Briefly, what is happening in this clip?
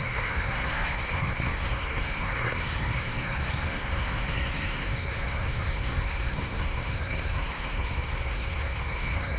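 Steady insect chorus: a continuous high, rapidly pulsing trill of crickets, unbroken and even, over a faint low background rumble.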